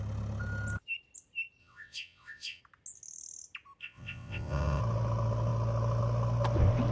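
Heavy-vehicle reversing beeps over a steady engine hum cut off about a second in. Birds chirp for about three seconds, then a steady engine hum starts again near the end.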